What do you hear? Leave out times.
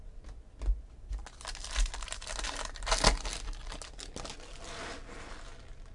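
Foil wrapper of a baseball card pack being torn open and crinkled.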